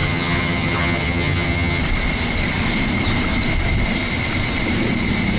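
A steady, high-pitched insect trill that holds one unbroken tone throughout, over a low fluttering rumble of wind on the microphone.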